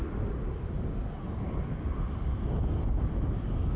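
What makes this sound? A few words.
jet airliner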